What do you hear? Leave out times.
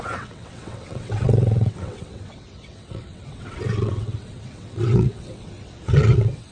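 Asiatic lion roaring: a series of five deep calls, the first the longest.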